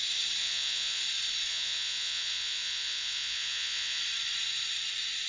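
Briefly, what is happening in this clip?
Zip-line trolley pulleys running along a steel cable: a steady high whirring hiss with faint whines sliding in pitch.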